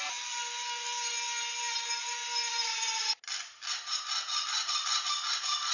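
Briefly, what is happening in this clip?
Hand-held rotary tool with a small grinding bit running against the steel edge of a rusty skinning knife, a whine that sinks slowly in pitch as it bears on the metal.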